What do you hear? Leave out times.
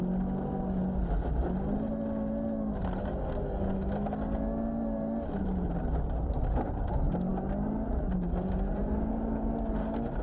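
1972 Toyota Celica 2.0GT's twin-cam four-cylinder engine revving hard and dropping back again and again through gear changes and lifts, heard from inside the cabin at rally pace. Gravel crunches and stones rattle against the underside throughout.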